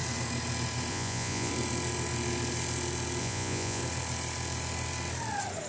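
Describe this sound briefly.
Richpeace automatic rotating-head sewing machine stitching heavy winter-jacket material: the needle mechanism runs fast with a rapid pulsing beat and a steady high whine.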